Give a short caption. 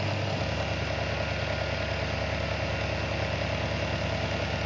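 Small electric desk fan running steadily: a motor hum with a few fixed tones over an even rush of air from the blades.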